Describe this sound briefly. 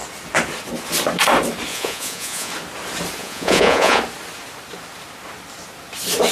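Handling noises: a string of short knocks and scrapes at irregular intervals.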